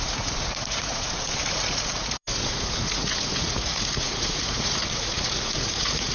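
Wood campfire crackling, with scattered sharp pops over a steady hiss and sizzle from whole fish grilling on a split-bamboo rack above the flames. The sound cuts out for an instant about two seconds in.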